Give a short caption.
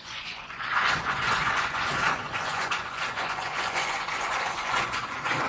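Automatic car wash heard from inside the car: rotating foam brushes scrub across the windshield and body while water sprays down, a loud rushing like thunder and heavy rain.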